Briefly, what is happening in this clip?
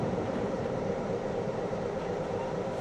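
Norfolk Southern diesel locomotives running at low speed.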